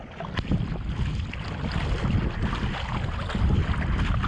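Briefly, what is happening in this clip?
Wind buffeting the microphone over water splashing and lapping against a kayak hull as it is paddled across choppy water.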